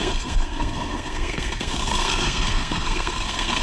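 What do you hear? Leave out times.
Snowboard sliding and carving over groomed snow, a steady scraping hiss mixed with wind rushing over the action camera's microphone.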